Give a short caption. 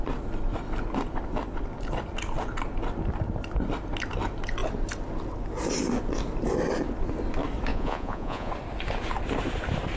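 Close-miked chewing and biting of stir-fried satay squid, with small clicks of chopsticks on the dishes.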